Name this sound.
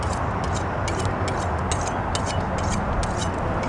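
ambience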